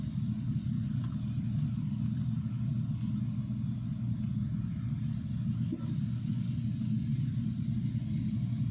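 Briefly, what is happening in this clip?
Steady low rumble and hiss of background noise.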